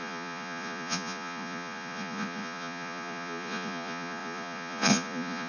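Sparse, faint computer keyboard keystrokes, with one sharp, much louder click about five seconds in.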